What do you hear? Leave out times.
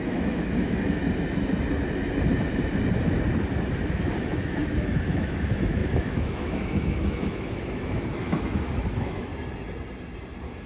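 Heritage 45 and 49 class diesel locomotives hauling a passenger train past.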